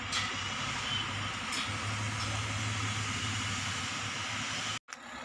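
Engine running steadily with a low hum, with a few faint clicks over it. The sound breaks off briefly near the end.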